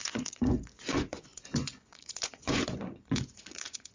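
Bubbly slime being worked by hand, its trapped air pockets popping in an irregular run of crackles and snaps.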